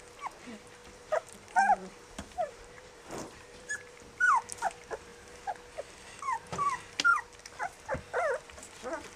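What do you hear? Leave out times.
Rough collie puppies giving many short, high-pitched squeaks and whimpers in quick, irregular succession, some sliding up or down in pitch.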